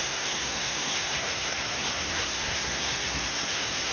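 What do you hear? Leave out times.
Whitewater rapid rushing over rock ledges.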